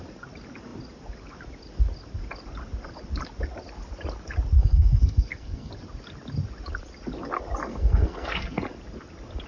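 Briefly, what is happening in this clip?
Canoe paddling: paddle strokes swishing and dripping in the water, with a few low thumps.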